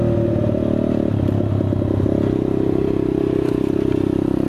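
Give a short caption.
Chinese dirt bike engine running under way.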